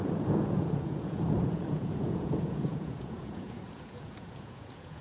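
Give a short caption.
A long roll of thunder over steady rain.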